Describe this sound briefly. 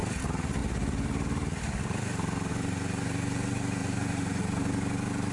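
Honda CBR250RR motorcycle engine pulling along on the move, its revs rising and falling with the throttle.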